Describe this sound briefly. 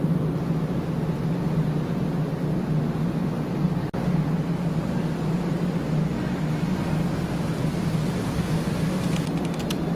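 Steady low drone of diesel engines and machinery in a car ferry's enclosed vehicle deck, unchanging throughout.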